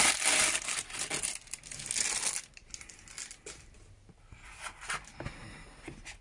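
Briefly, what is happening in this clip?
Thin plastic wrapping crinkling and rustling as it is handled and pulled out of the eyepiece box.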